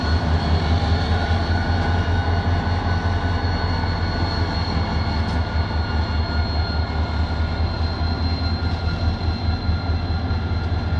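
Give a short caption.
EMD GT-26 locomotive's two-stroke diesel engine running steadily after its repair, with a rapid, even low beat and a steady high whine on top.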